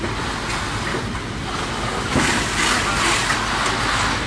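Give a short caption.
Factory floor machinery noise: a steady low hum with swelling mechanical whirring and a few sharp knocks and clatters.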